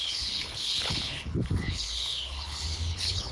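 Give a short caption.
Many birds chirping and twittering continuously, with a steady low rumble underneath.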